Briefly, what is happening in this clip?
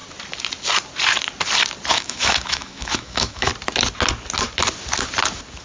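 Light-green slime being kneaded, squeezed and stretched by hand, giving rapid clicking, popping and crackling in bursts with short pauses between them.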